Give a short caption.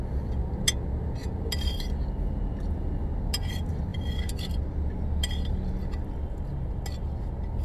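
A metal spoon clinking and scraping against a plate in short, irregular ticks, over a steady low hum inside a car.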